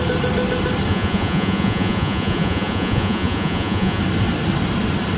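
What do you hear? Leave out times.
Steady low cabin noise from a car sitting still with its engine idling, heard from inside the car.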